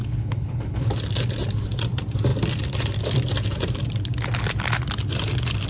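Rustling and crinkling of plastic product packaging and handling of the phone, many short irregular clicks, over a steady low hum.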